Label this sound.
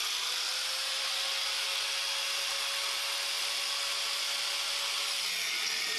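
angle grinder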